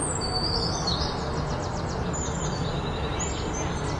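Small birds chirping and trilling, with quick high notes and rapid rattling runs, over a steady low background hiss.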